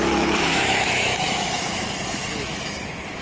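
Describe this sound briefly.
A pack of racing go-karts passing on the track, their small engines buzzing.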